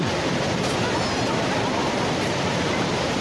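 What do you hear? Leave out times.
Steady rushing wash of ocean surf on the beach.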